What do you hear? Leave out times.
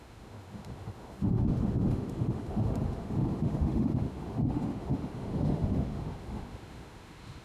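Thunder over steady rain.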